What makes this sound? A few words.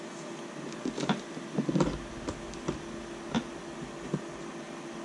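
plastic parts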